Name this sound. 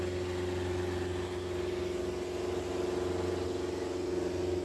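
aircraft engine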